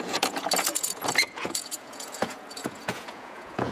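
Keys jangling and metal clicking as a padlock on a door hasp is unlocked, dense for the first second and a half, followed by a few separate knocks.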